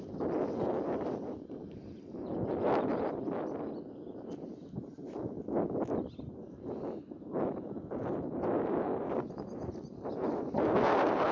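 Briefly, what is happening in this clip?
Footsteps walking along a muddy, stony dirt track, with irregular scuffs and swells of noise.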